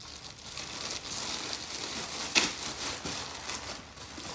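Plastic packaging crinkling and rustling as it is handled, with one sharper crackle about two and a half seconds in.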